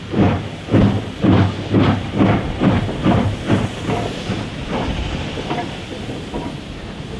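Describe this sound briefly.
JS-class 2-8-2 steam locomotive pulling away with its cylinder cocks open.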